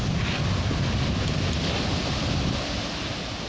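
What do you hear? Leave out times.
Strong wind rushing over the microphone with the roar of heavy surf breaking on a concrete seawall.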